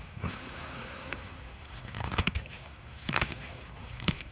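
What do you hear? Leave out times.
Straight carving knife slicing thin shavings off a sugar maple spoon.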